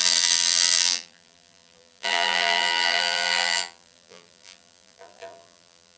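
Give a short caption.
Bench grinder's stone wheel grinding a steel meat-grinder blade.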